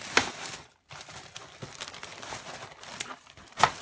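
Plastic packaging wrap crinkling and rustling as it is handled, with a short pause after about a second and two sharp, louder crackles, the last near the end.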